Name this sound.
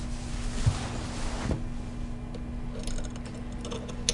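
tin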